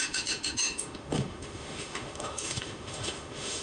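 Chopsticks tapping and scraping against plates as food is pushed from one plate to another: a quick run of light clicks, a single louder knock of a dish about a second in, then only faint clinks.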